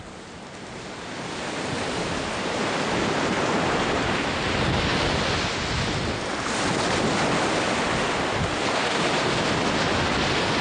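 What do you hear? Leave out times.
Sea wind buffeting the microphone over the wash of waves.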